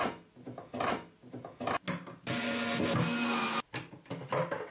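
Wooden flat-pack furniture parts being handled and scraped while metal drawer runner rails are fitted inside a cabinet. A cordless electric screwdriver whirrs steadily for about a second midway, followed by a few knocks.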